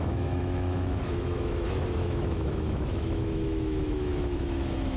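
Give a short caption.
Aprilia Tuono V4 Factory's V4 engine at racing speed, heard from on board. Its revs climb and drop again and again, with stepped changes between them, over a steady rushing noise.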